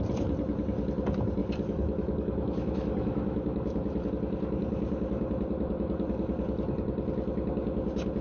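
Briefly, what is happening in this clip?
An engine idling steadily, a regular low pulsing beat that does not change, with a few faint clicks over it.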